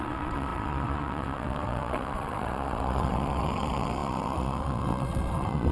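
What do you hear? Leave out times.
Electric motor of an RCPowers F-18 foam model jet flying overhead.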